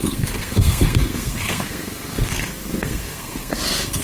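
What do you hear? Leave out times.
Domestic cat purring softly while being brushed, with small clicks and rubbing as it rubs its face against a rubber grooming brush.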